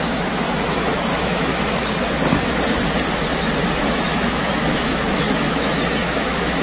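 Steady rush of a small creek's flowing water, with a series of faint high chirps, about two a second, through the first half.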